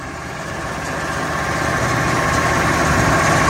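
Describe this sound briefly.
The engine of a Wood-Mizer LT40 Super Hydraulic portable sawmill running steadily at idle.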